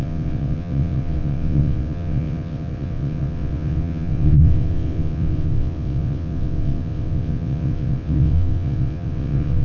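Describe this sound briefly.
Steady low road and engine rumble heard inside a car's cabin while driving on a motorway, with a few brief louder thumps.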